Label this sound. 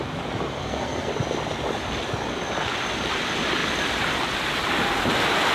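wind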